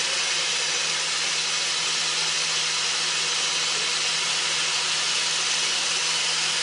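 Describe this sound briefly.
Power grinder grinding steadily on the steel crankshaft stub of a 1976 Briggs & Stratton 5 hp flathead, taking metal off so a 3/4-inch clutch will fit.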